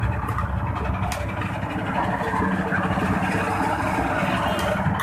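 A few light clicks of a screwdriver tip working at a component on a TV power-supply circuit board, over a steady low rumble from a source that is not shown.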